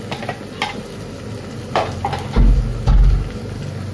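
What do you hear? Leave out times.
Wooden spoon knocking and scraping tomato puree out of a mixer jar into a kadai of fried onions, a rapid series of sharp taps.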